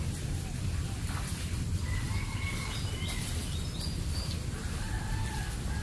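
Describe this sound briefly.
Small birds calling in short, scattered chirps over a steady low outdoor rumble.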